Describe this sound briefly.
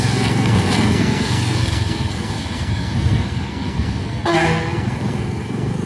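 Bus engine rumbling as it pulls away.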